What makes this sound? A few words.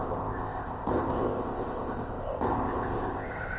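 tennis ball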